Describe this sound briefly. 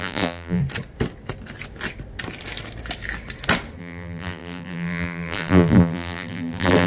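Clear plastic wrap being torn and peeled off a small cardboard retail box: quiet crinkling broken by scattered sharp snaps and ticks.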